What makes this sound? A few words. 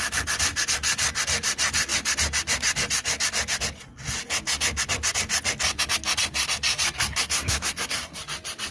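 rubbing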